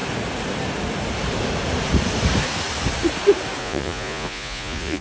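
Floodwater rushing and splashing as a car drives through a flooded street: a loud, steady wash of water noise that drops suddenly to a much quieter sound near the end.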